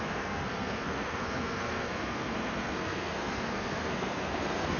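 Steady rush of ocean surf on a rocky shore, an even unbroken noise.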